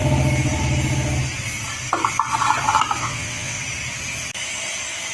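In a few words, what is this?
motor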